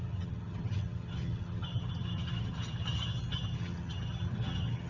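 Log Champ LC550 grapple yarder's engine running steadily under load, with intermittent high metallic squealing and clinking from the grapple and its rigging, strongest in the middle.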